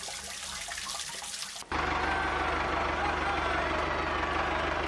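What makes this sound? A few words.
toy tractor motor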